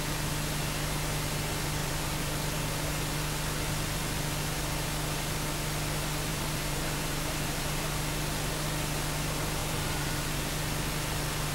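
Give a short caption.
Steady hiss of recording static with a faint electrical hum underneath, unchanging throughout; no other sound stands out.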